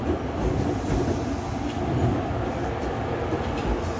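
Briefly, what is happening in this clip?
Train running on rails.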